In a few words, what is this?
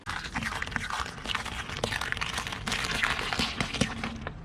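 eggs crushing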